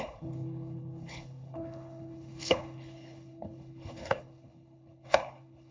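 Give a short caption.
Kitchen knife chopping peeled raw potatoes on a wooden cutting board.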